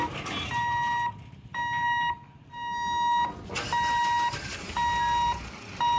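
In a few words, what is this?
crossing alarm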